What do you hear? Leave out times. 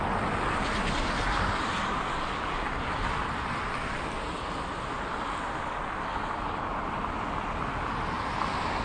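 Steady road traffic, cars passing one after another, swelling and fading.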